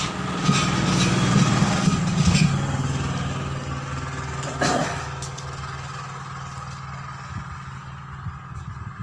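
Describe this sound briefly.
Steel tyre-fitting parts clanking and ringing as a worker sorts through a pile of metal rings and rods on a concrete floor.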